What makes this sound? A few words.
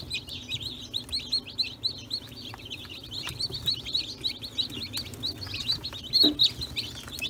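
chick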